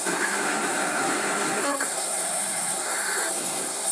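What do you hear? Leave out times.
Emco Compact 5 CNC lathe cutting a 1 mm pitch thread in aluminium at 450 rpm. The spindle runs steadily while the carriage's stepper-motor drives whine through repeated threading passes.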